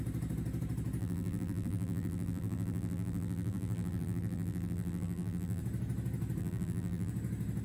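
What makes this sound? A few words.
motorcycle engine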